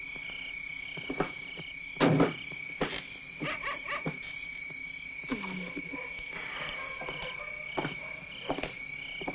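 Crickets trilling: a steady high note with a regular pulsing chirp above it. It is broken by a heavy thump about two seconds in, then lighter knocks and clatter.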